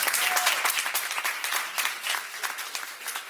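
Audience applauding, starting suddenly and thinning out toward the end.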